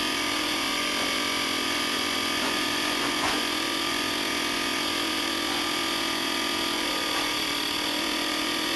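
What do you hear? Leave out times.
Bulkon hermetic refrigerant compressor.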